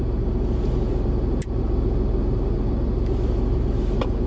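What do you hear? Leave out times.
Kei camper van's engine idling steadily, heard from inside the cabin, with a few light clicks over it.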